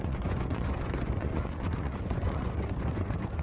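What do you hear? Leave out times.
Wind buffeting the microphone over the low rumble of road noise from a car driving along a highway.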